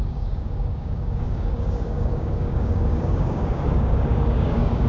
Soundscapes > Urban
AMB EXT Autovia Camiones camino a Linares 250529 01
Exterior Ambience in front of the highway. You can hear people aproaching to their car, closing the door and leave. Also trucks on the left or behind the recorder. Recorded using Sony PCM M10's internal mics with Rycote fur.
road, coches, camiones, autovia, ambience, highway